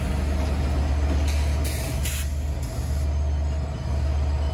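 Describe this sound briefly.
Diesel freight train running with a steady, loud low rumble.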